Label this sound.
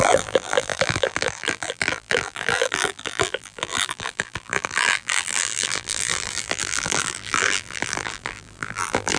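fingernail tapping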